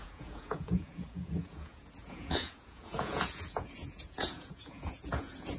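Clothes rustling and swishing as they are rummaged through and pulled from a pile, the fabric handling growing busier about halfway through. A few faint short whimper-like vocal sounds come about half a second in.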